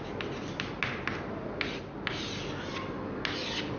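Chalk on a chalkboard: short scratches and taps of handwriting, then a few longer scraping strokes as lines are drawn to box in the answer.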